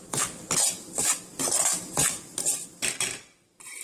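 Spatula scraping and stirring semolina around a non-stick pan as it dry-roasts in ghee, in short strokes about two or three a second. It cuts off abruptly shortly before the end.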